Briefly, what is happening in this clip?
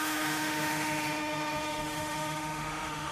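Radio-controlled scale model helicopter's engine and rotor running.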